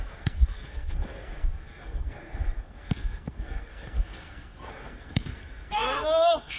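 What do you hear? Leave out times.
Body-worn camera on a player running on artificial turf: heavy low rumble of movement and wind, with sharp knocks of feet and ball and distant shouts from other players.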